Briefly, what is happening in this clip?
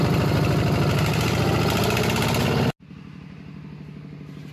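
Two-wheel walking tractor's single-cylinder diesel engine running loudly under load.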